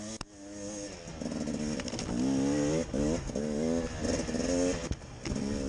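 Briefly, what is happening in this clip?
Enduro dirt bike engine revving up and down as the throttle is worked.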